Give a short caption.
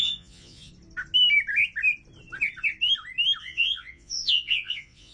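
Oriental magpie-robin singing in rapid, varied bursts of short chirps and whistled notes, with a few longer harsh, noisy calls among them.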